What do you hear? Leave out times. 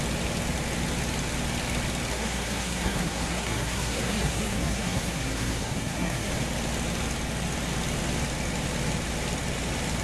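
Vintage piston-engine warbird in steady cruise, heard from inside its cockpit: a loud, unchanging engine drone with a low hum of steady tones under a thick rush of wind noise.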